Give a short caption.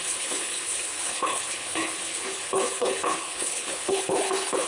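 Chopped onions frying with a steady sizzle in a metal pot, while a wooden spoon stirs them and scrapes and knocks against the pot in irregular clicks.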